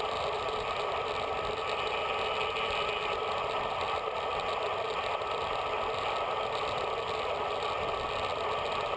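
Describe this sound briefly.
Steady rush of wind and road noise on a handlebar-mounted GoPro while riding a road bike in a group at pace.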